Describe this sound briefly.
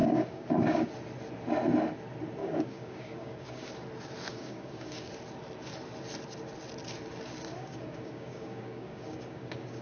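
Fingers pressing and rubbing dried moss onto a glued stand: soft rustling and handling sounds.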